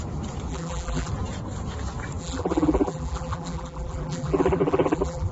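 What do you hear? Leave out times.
A group of guinea pigs eating, with small chewing and pattering noises throughout.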